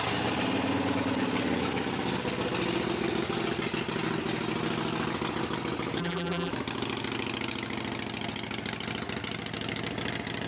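Harley-Davidson Sportster Iron 883's air-cooled V-twin starting up at the beginning, then idling steadily through its aftermarket Vance & Hines exhaust.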